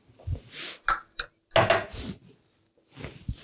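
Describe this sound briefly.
Plates and a glass being handled and set down on a wooden cutting board: a string of separate clinks and knocks.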